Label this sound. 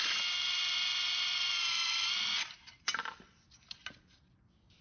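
drill driver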